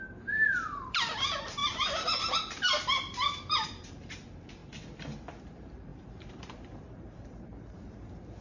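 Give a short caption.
Moluccan cockatoo calling.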